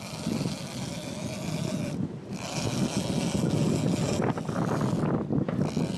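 Wind buffeting the microphone over the steady rush of sea and boat noise on a fishing boat's deck, with a few muffled voices and knocks in the second half.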